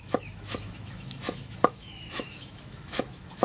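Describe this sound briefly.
Cleaver chopping green onions on a wooden cutting board.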